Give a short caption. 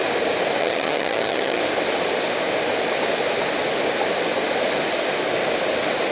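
Small waterfall of a mountain torrent pouring into a rock pool: a steady, unbroken rush of water.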